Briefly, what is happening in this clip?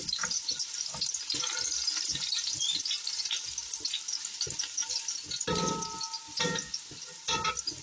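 Minced garlic sizzling in hot oil in a pot while a wooden spatula stirs it, with many small clicks and scrapes of the spatula against the pot.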